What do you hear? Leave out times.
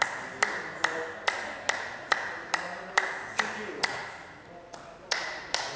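Body-percussion finger clicks.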